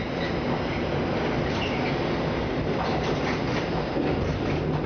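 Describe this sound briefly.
Ship-to-shore container crane machinery running, heard from up on the crane: a loud, steady mechanical rumble with scattered clicks and squeaks, as the hoist works the wire ropes holding the spreader.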